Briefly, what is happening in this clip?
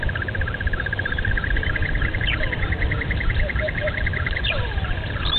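Outdoor bush ambience: a steady, rapidly pulsing high trill with short high-pitched bird chirps scattered throughout, over a low rumble.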